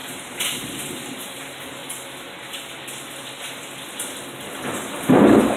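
Heavy rain pouring steadily, with a few scattered drip ticks, and a brief loud rumble of thunder a little after five seconds in.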